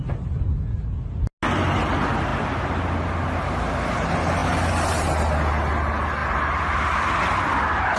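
Rough, wind-blown outdoor noise that cuts off abruptly about a second in. Then steady highway traffic and road noise with a low engine hum, and a sudden sharp crash of colliding vehicles near the end.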